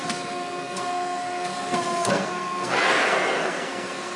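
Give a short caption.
Accurpress CNC press brake running, its hydraulic pump giving a steady hum.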